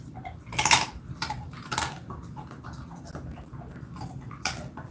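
A Jindo dog chewing a dried chicken-wrapped pollock-skin treat: a few sharp crunching bites, the loudest about a second in and another near the end.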